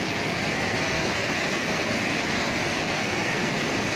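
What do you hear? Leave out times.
Mountain river rushing over boulders in small white-water cascades: a steady, close rush of water.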